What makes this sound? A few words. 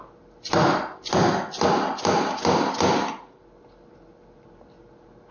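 hammer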